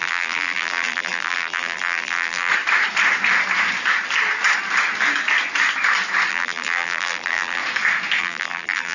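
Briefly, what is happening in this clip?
Concert audience applauding a choir.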